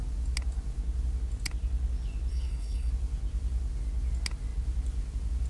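Computer mouse clicking four times, single sharp clicks a second or more apart, over a steady low electrical hum. A few faint high chirps about two seconds in.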